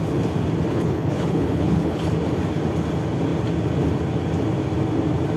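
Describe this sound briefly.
ZiU-682G trolleybus heard from inside the passenger cabin while driving: steady running noise with a motor hum whose tones drift slowly in pitch.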